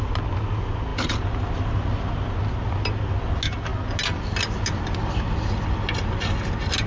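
Steady low rumble of an idling diesel truck engine, under scattered sharp metallic clicks and taps from a wrench working on the seat-mount bolts.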